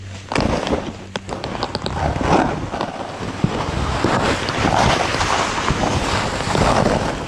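Snowboard riding down snow: about half a second in, the board's edge starts hissing and scraping through the snow, mixed with wind rushing over the microphone, rising and falling as the rider turns.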